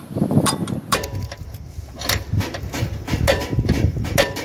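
Hand hammer striking a drift against the spindle nut at a truck wheel hub: sharp metallic knocks, roughly one or two a second at an uneven pace, some with a brief ring.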